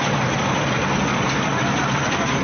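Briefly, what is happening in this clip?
Tracked combine harvester running: its diesel engine and threshing machinery make a steady, continuous drone.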